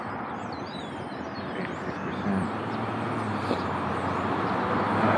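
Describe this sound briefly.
Road traffic at an intersection.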